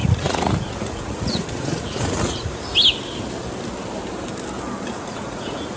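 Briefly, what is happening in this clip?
A few short, high bird chirps, faint and scattered.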